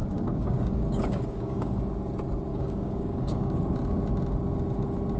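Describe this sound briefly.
Car engine running at low speed with the tyres rolling and rumbling over a rough dirt track, heard from inside the cabin, with a few sharp clicks along the way.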